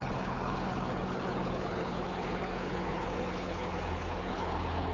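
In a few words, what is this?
engine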